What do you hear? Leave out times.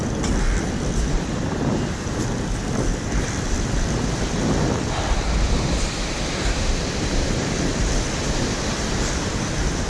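Wind buffeting the microphone, with waves breaking and washing up a shingle beach.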